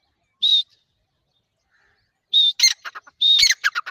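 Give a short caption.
Grey francolin calling.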